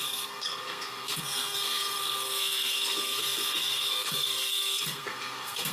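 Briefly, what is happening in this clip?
Pneumatic nail gun firing nails into pallet-wood trim: sharp repeated clacks, sometimes several in quick succession, with pauses between runs. A steady tone runs in the background and drops out now and then.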